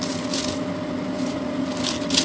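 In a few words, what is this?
cabbage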